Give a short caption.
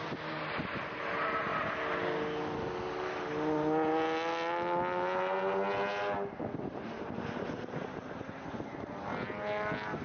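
Cars at speed on a track course, their engines revving up through the gears: the pitch climbs, drops back at each shift and climbs again.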